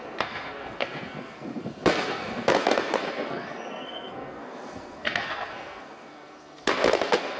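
Aerial fireworks shells bursting overhead: sharp bangs, some single and some in quick crackling clusters, with a short rising whistle near the middle.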